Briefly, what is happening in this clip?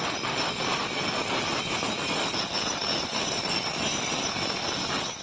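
Angle grinder grinding the edge of an iron meat cleaver blade.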